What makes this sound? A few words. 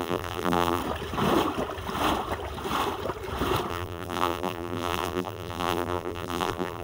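water splashing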